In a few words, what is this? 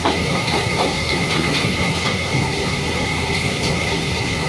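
plastic tube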